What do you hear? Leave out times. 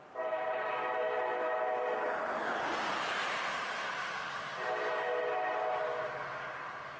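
Norfolk Southern locomotive NS 6921's multi-chime air horn sounding a series of long blasts for a grade crossing, five in all. The third and fourth blasts follow almost back to back. A low engine rumble runs underneath.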